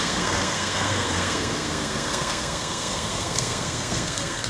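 Isuzu D-Max pickup truck driving past, its engine running with a steady low rumble under a constant outdoor hiss.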